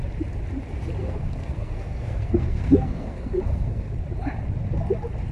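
Lake water lapping and gurgling in short, scattered small plops over a low, steady rumble.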